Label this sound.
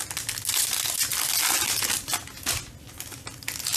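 card wrappers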